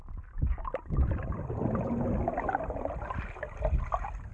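Muffled underwater sound of a swimming pool, heard by a submerged camera: bubbles gurgling and irregular low thumps from a swimmer's strokes and kicks.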